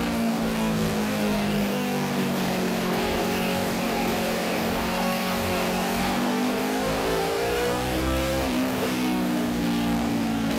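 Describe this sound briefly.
The Aprilia RSV4's V4 engine at speed on track, pitch climbing and falling with the throttle through the corners.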